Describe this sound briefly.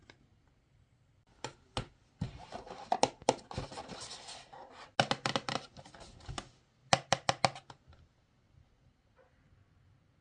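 A small cardboard blind box being torn open and a clear plastic wrapper crinkled and ripped, in scattered bursts with pauses.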